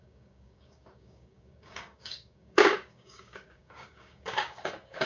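Plastic pastry cutters clicking and knocking against each other and the worktop as one is picked out: two light clicks, a sharper knock about three seconds in, then a quick run of clicks near the end.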